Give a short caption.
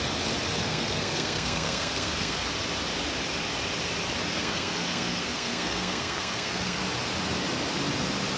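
Lionel MPC-era Blue Comet O gauge train running on three-rail track: a steady rolling hiss from its wheels and motor, with a faint hum that comes and goes. Its sound board has shorted out, so no steam chuff or whistle is heard.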